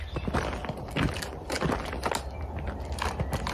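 A plastic sweets packet crinkling as it is handled and opened for a sweet, with scattered short crackles, the sharpest about a second in.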